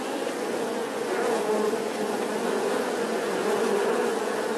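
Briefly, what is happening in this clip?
Many bees buzzing together in a steady, dense hum that never breaks.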